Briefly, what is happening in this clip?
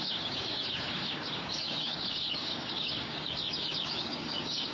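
Dawn chorus of many songbirds, with dense, overlapping chirping and twittering that carries on without a break.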